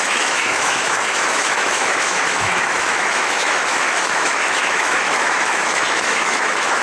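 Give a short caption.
Audience applauding: dense, steady clapping from a full hall, kept up at an even level throughout.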